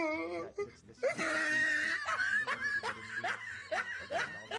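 People laughing: a wavering, drawn-out laugh at first, then a long run of quick laughing bursts.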